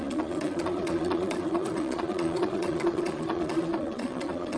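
Bernina sewing machine stitching slowly: a steady motor hum with even, rapid ticking of the needle, several stitches a second.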